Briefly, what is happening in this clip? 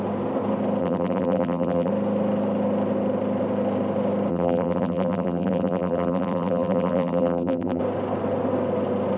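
Goggomobil microcar's air-cooled two-stroke twin engine running at a steady cruising speed, heard from inside the small cabin. The engine note holds level with little change in pitch.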